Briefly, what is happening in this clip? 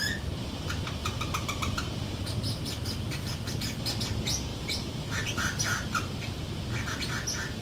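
Pacific parrotlet chattering quietly to itself: scattered short chirps, clicks and little rising squeaks.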